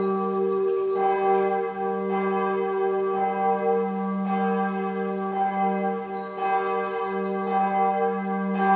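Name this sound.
church bell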